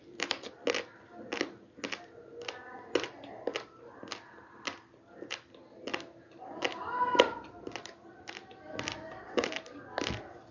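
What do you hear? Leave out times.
Plastic basmati rice packet crinkling as it is handled, a run of sharp, irregular crackles.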